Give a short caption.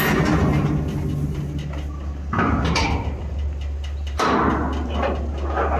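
Steel stock-trailer gate and latch being worked.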